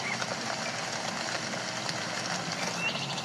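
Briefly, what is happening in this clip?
Steady background hiss with a few faint bird-like chirps.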